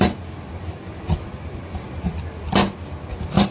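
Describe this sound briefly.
Chef's knife slicing the rind off a whole pineapple in downward strips.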